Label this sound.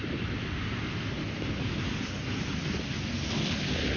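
car traffic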